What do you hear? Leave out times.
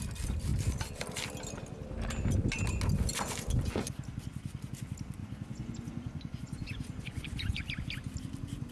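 A kitchen knife cutting through an apple onto a wooden cutting board.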